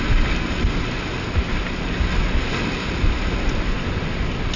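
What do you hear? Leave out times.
Surf washing over sea rocks.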